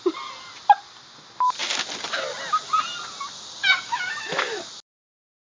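People laughing in short, high, wavering giggles, with a few sharper bursts. The sound cuts off abruptly to dead silence about four and a half seconds in.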